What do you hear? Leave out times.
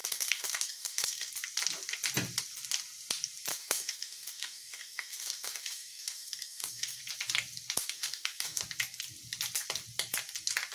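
Dried red chillies and panch phoran seeds frying in hot oil in a kadai for a tempering.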